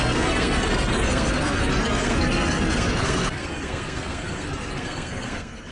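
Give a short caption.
Water spilling over the edge of a stone wall, a steady rushing splash.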